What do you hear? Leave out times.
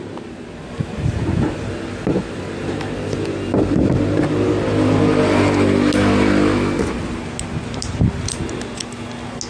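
Plastic Lego bricks clicking and knocking as a small brick-built toy gun is handled and its parts moved.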